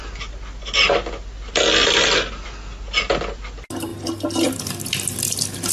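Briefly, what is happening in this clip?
A cat batting a stainless steel bowl on a wooden floor, the bowl clattering and scraping in a string of short bursts.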